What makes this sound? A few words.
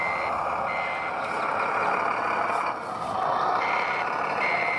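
reversing beeper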